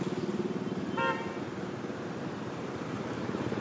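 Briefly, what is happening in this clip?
Street traffic with motorbike engines running close by, a steady rumble.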